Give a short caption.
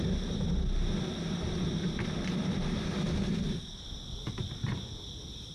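Plastic kayak hull dragged over a rocky, gravelly shore.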